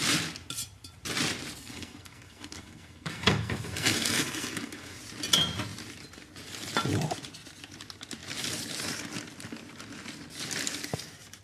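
Scoop scraping and rustling in metal containers as magnalium (magnesium-aluminium alloy) powder is weighed out, in irregular bouts, with light clinks of metal on metal and a sharper ringing clink about five seconds in.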